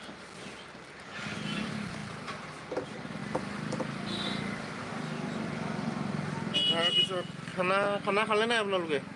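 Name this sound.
vehicle engine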